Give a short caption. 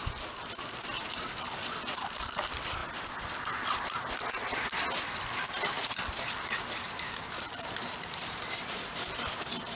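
Knife cutting along the backbone of a scaled bass, crunching through skin, flesh and rib bones in short, irregular crackles and clicks.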